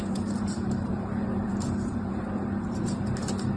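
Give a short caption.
A craft knife blade scoring lines into a bar of soap.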